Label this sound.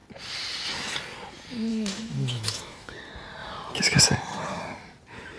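kissing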